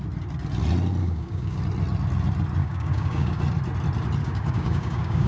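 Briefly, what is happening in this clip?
Chevrolet pickup truck's engine running through its newly installed exhaust, a deep rumble that swells and eases several times as it is revved.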